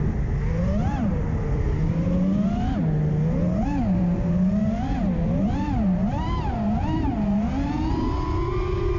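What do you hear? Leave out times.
FPV quadcopter's brushless motors (Garila 2506 2600kv) whining, the pitch swinging up and down constantly with the throttle.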